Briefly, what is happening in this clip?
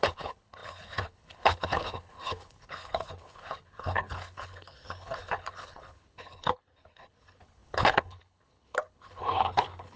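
Knife-tipped spear jabbing and scraping at cardboard and wooden targets: many sharp knocks and stretches of scraping. Rattling and rubbing comes through the GoPro mounted on the spear's shaft.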